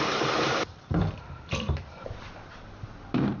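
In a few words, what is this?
water tap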